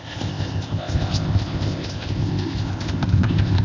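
Motorcycle engine running close by, a dense pulsing rumble that builds over the first second and grows stronger about two and a half seconds in. Scattered light clicks sound over it.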